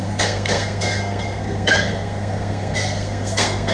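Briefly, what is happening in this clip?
Metal fork and spoon clinking and scraping against a plate of noodles: scattered sharp clicks.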